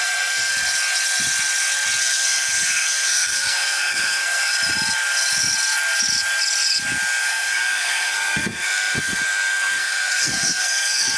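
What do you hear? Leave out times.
Bandsaw running and cutting a curve through a thick laminated blank of mixed hardwoods.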